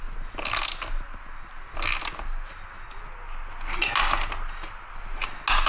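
Hand ratchet tightening a chainsaw bar nut: four short bursts of ratchet clicking about a second and a half apart, one on each swing of the handle.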